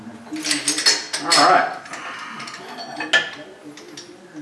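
Steel tools clinking and knocking as a press extension bar and bearing splitter are handled on the bed of a shop press: a few scattered sharp clinks, the loudest about one and a half seconds in and another about a second and a half later.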